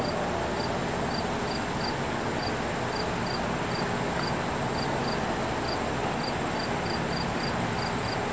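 Insects calling: a steady high trill with shorter chirps repeating about twice a second, over a steady background hiss.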